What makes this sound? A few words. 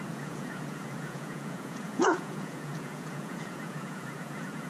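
dog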